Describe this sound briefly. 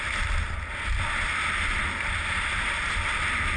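Skis hissing and scraping over chopped-up snow through a series of turns, with wind rumbling on the microphone.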